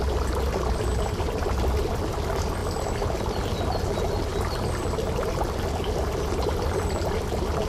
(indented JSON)
{
  "title": "villa roccabella le pradet",
  "description": "traitements des eaux de pluie",
  "latitude": "43.11",
  "longitude": "6.00",
  "altitude": "55",
  "timezone": "Europe/Berlin"
}